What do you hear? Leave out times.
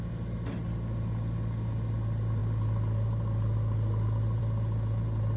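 JCB backhoe loader's diesel engine idling with a steady low hum that dips briefly a few times.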